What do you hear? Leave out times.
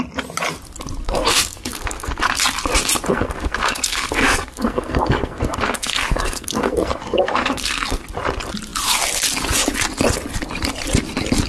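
Close-miked eating sounds of spicy instant noodles with melted cheese and a cheese-stuffed block of luncheon meat: chewing and biting in dense, quick clicks.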